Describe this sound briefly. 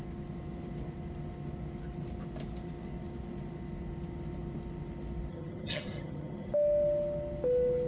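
Steady cabin noise inside an Airbus A321 taxiing: the engines and cabin air make a low rumble with a constant hum.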